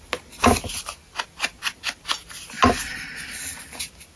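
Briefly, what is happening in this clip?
Ink blending tool tapped over and over against an ink pad and a card tag while inking the tag's edges.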